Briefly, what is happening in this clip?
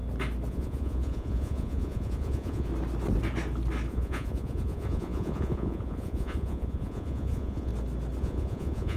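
A rag scrubbing acetone over a bare steel pistol slide: a steady, faint rubbing with scattered light clicks and taps from the slide and gloved hands.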